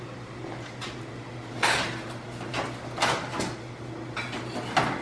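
Items being moved around on a cluttered metal shelf while cardboard sheets are pulled out: a few separate knocks and rustles, the loudest near the end, over a steady low hum.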